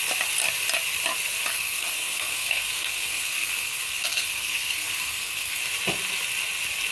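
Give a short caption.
Wet ground garlic, shallot, ginger and chilli paste frying in hot ghee in a pot.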